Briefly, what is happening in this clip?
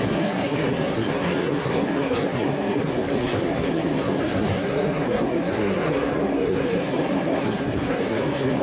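Intercity passenger train hauled by an EP07 electric locomotive rolling slowly past into a station platform: a steady rumble of wheels on rail with clicks over the rail joints.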